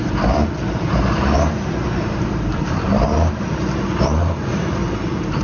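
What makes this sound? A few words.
tractor engine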